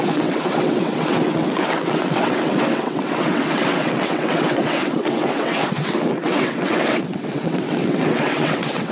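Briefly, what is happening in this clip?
Wind rushing over a handheld action camera's microphone, mixed with the steady hiss and scrape of a board or skis sliding on snow down a ski run, with occasional sharper scrapes.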